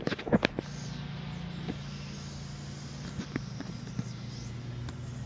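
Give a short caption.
Ceiling fan running with a steady low motor hum. A few sharp knocks cut in.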